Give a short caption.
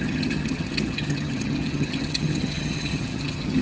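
Scuba diver breathing underwater through a regulator.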